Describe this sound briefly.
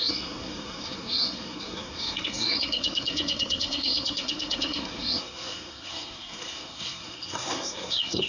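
Honeybees humming around beehives.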